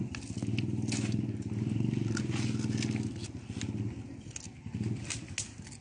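A small engine running steadily nearby as a low drone, fading away over the last couple of seconds, with scattered light clicks and crackles over it.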